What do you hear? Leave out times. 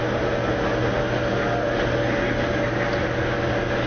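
A loud, steady mechanical drone with a constant low hum and a thin steady higher tone, unchanging throughout, like a running motor.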